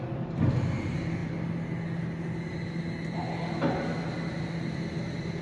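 Forging manipulator running with a steady hum and a thin high whine as its tong arm tilts a gripped steel workpiece downward. Two metallic clunks, about half a second in and about three and a half seconds in.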